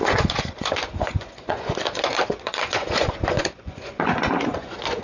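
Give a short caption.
Screwdriver prying the old fibre-former voice coil out of a 15-inch speaker cone.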